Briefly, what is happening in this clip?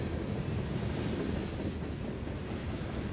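Freight cars of a mixed train (covered hoppers and refrigerated boxcars) rolling past: a steady rumble of steel wheels on rail.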